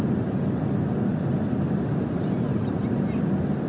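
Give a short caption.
Steady roar of an Airbus A350-900 in flight, airflow and its Rolls-Royce Trent XWB engines heard inside the cabin at the window seat.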